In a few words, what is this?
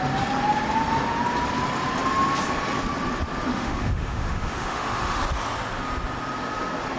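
tram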